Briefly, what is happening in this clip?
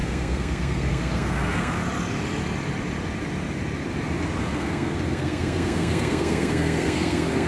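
Street traffic: motorbike and car engines running and passing, a steady engine hum under road noise.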